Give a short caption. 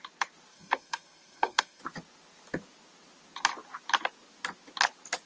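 Computer keyboard keys clicking faintly as code is typed, in irregular short runs of keystrokes with pauses between.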